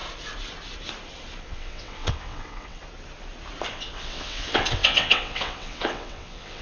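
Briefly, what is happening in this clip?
A puppy and a baby monkey scuffling on a fleece mat.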